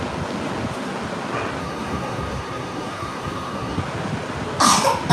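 A man coughing twice, about half a second apart, near the end, over steady room noise.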